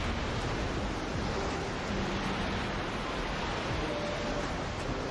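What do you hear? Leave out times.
Steady rushing and hissing of a cargo ship's bow wave breaking and foaming against the hull while the ship is under way, with wind noise on the microphone.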